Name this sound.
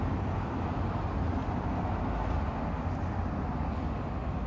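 vehicle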